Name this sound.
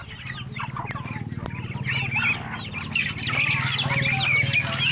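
chicken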